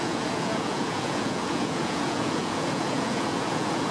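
Steady rush of a waterfall's falling water: a constant, even hiss with no breaks.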